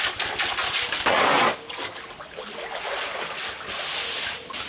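Garden hose spraying water onto the surface of an inflatable pool, with people splashing in it. There is a loud splash a little over a second in.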